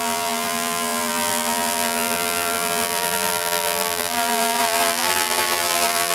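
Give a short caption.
DJI Phantom 2 quadcopter's four electric motors and propellers whining steadily in flight.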